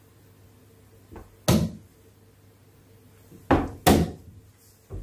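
Chess moves being played by hand: pieces set down on a wooden board and the chess clock's button struck. A light tap comes first, then four sharp knocks: one about one and a half seconds in, two close together around four seconds, and a last one about five seconds in.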